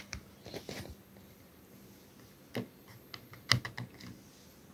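A few faint clicks and taps of a hand handling a plastic K'nex connector and its rods, the loudest about three and a half seconds in.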